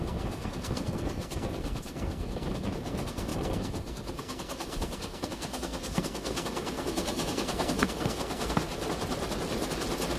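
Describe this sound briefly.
Steam tank locomotive Sir Berkeley, a Manning Wardle 0-6-0 saddle tank, running along the line, its rapid exhaust beats mixed with the rattle and clatter of the train on the track, heard from the open window of the coach behind.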